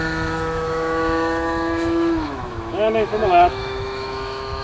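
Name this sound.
aircraft engine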